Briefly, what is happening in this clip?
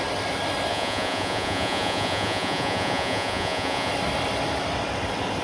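Panasonic hand-held hair dryer blowing steadily, drying wet hair.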